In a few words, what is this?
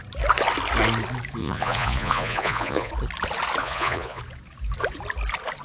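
water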